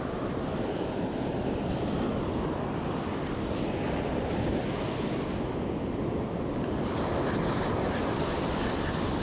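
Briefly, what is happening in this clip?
Surf breaking and washing up a sand beach close by, a steady rush of water with wind buffeting the microphone.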